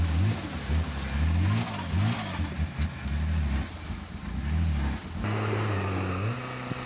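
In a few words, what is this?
diesel engine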